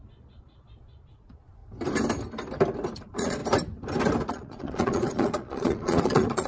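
Metal hand tools clattering and jangling irregularly, starting about two seconds in. Before that it is near quiet, with a faint regular ticking.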